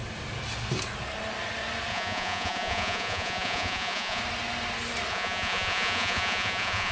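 Computer power-supply cooling fan (12 V, 0.3 A) running steadily off a bench supply at about 8 volts, an even rush of air with a faint steady hum, its bearing freshly cleaned and oiled to cure a strange vibration at low speeds. A light click about half a second in.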